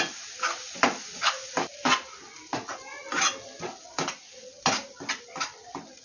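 A spoon scraping and knocking against a kadhai, two or three irregular strokes a second, as tomato-onion masala paste is stir-fried in oil on low heat, with a faint sizzle underneath.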